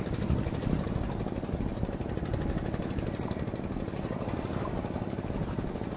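A motor engine running steadily, a continuous low drone with a fast, even pulse.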